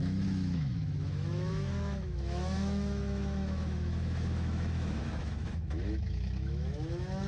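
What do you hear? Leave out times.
Demolition derby car's engine heard from inside the cabin, revving hard.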